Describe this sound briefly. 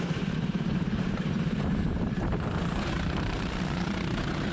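Go-kart engine running at speed, heard close up from the kart itself, with a steady loud buzzing note that shifts a little as the kart goes through the corners.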